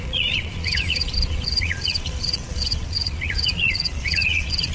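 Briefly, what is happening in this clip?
Crickets chirping in a fast, even train of pulses, with small birds calling over them in short quick notes and a low steady rumble beneath. The cricket trill breaks off briefly a few times.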